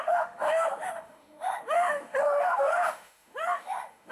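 A dog barking over and over, in quick runs of several barks with short pauses between them.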